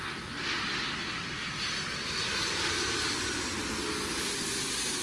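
Airbus A330-200's Rolls-Royce Trent 700 turbofan engines passing low overhead on landing approach. The jet roar swells to its loudest around the middle and eases near the end, with a faint whine that drops in pitch as the aircraft goes by.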